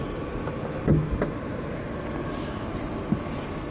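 BMW i4 tailgate being opened: the latch releases with a single clunk about a second in, followed by a few lighter clicks as the hatch lifts.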